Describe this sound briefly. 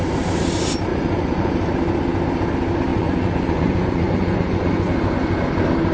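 Class 73 electro-diesel locomotive E6047 running on its diesel engine as it pulls away past, with wheels clicking over rail joints.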